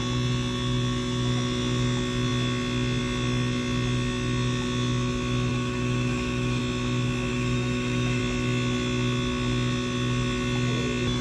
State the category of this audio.
Sound effects > Other mechanisms, engines, machines